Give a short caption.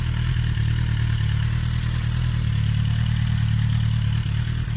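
2008 Suzuki GSX-R1000's inline-four engine idling steadily through a Yoshimura GP slip-on exhaust.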